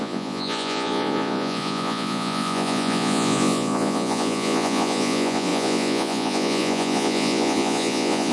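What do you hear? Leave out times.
Diesel freight train passing close.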